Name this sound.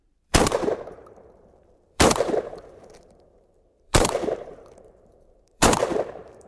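shotgun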